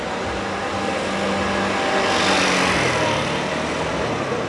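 A motor vehicle passing close by, its engine and tyre noise swelling to a peak about halfway through and then fading, the engine hum dropping in pitch as it goes past.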